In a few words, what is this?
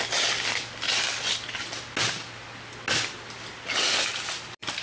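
knocks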